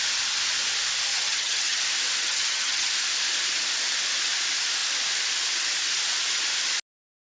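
Steady rush of a waterfall, water pouring and splashing onto rocks, that cuts off abruptly about six and a half seconds in.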